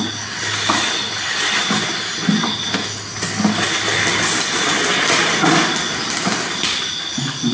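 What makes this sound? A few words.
kitten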